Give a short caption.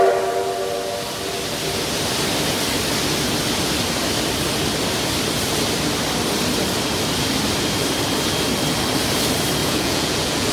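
Steam locomotive blowing off steam.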